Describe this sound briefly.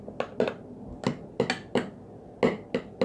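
A metal spoon clicking and scraping against a ceramic bowl as it stirs a thick foamy shaving-cream and glue mixture. It gives quick, irregular taps, a few louder knocks among them.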